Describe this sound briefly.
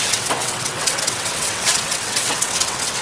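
Charcoal burning in clay stoves under claypots, crackling with many scattered sharp pops and snaps over a steady hiss as the coals are fanned by hand.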